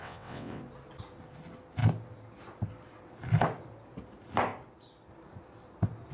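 A cleaver chopping peeled onions on a wooden cutting board: six sharp knocks, irregularly spaced roughly a second apart, the loudest two in the middle.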